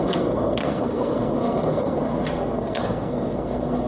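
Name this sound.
skateboard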